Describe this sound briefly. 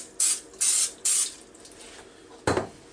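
Aerosol can of Pam canola-oil-blend cooking spray giving four quick sprays, each a short hiss.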